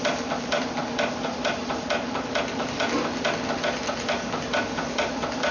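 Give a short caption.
Antique Märklin toy steam traction engine running and driving a tin carousel by a belt.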